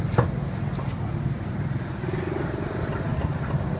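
Low, steady engine rumble of nearby street traffic, with a couple of sharp clicks in the first half second.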